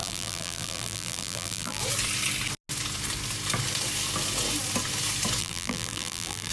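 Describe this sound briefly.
Fried rice sizzling steadily in a nonstick frying pan as it is stir-fried until cooked, a wooden spatula stirring and scraping it, with scattered light knocks of the spatula against the pan.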